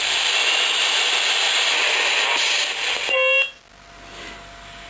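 Yaesu FT-817 receiver's speaker hissing loudly in AM mode while being tuned. About three and a half seconds in there is a brief squeal. The hiss then drops to a quiet background with a faint steady tone: the receiver has settled on the toy walkie-talkie's drifting AM carrier, whose signal quiets the noise.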